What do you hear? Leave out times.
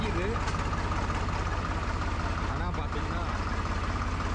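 Farm tractor's diesel engine running steadily as the tractor moves slowly along a dirt track.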